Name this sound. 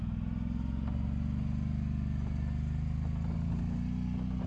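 ATV engine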